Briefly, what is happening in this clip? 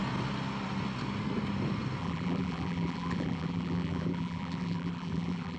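Kubota tractor's diesel engine running steadily under load as it pulls a disc plough through the soil.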